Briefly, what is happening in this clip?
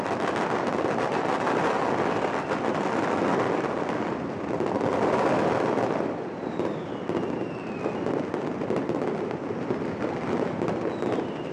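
City-wide firecrackers and fireworks going off all at once, a dense unbroken crackle of countless bangs.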